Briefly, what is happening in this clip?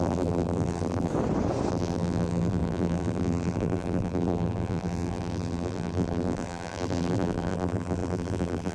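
Jet aircraft engine noise on an airfield.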